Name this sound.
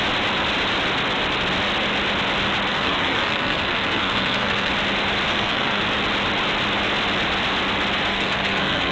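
scooter engine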